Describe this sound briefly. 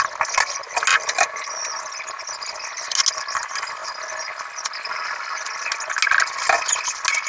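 Scattered clicks, taps and clinks as spray cans, a stencil tin and painting tools are handled and set down on a worktable, over a faint steady background hiss.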